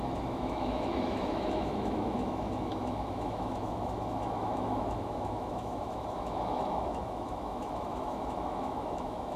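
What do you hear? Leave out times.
Steady rumble of interstate highway traffic passing in dense, slow-moving lanes, heard from inside a car stopped on the shoulder.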